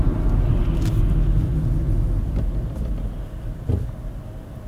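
Road and engine rumble of a 2006 Kia Picanto 1.1 on the move, dying away steadily as the car slows down.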